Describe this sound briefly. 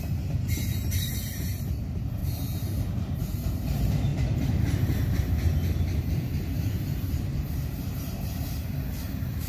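A freight train rolling past at track level: a steady low rumble of wheels on rail.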